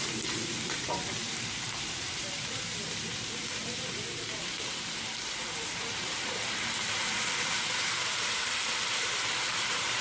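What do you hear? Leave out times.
Sliced meat and onions sizzling in a metal wok while a metal spatula scrapes and clacks against the pan.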